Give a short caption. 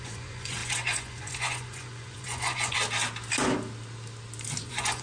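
Kitchen knife cutting raw chicken breast into cubes on a wooden cutting board.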